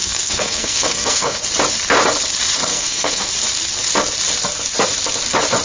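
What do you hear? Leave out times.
Metal spatula stirring and scraping flattened rice (poha) in a metal kadai.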